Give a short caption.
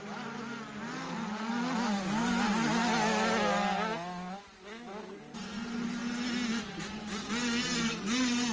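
65cc two-stroke motocross bikes racing on the track, engines revving up and down so that the pitch keeps wavering, loud, with one bike passing close.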